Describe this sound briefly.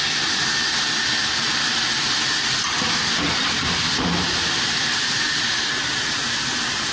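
Joborn CNC bridge saw's water-cooled diamond blade cutting a stone slab: a steady, loud hiss.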